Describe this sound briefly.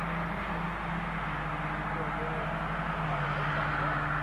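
A steady engine drone with a broad rushing hiss.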